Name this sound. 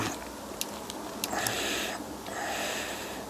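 rice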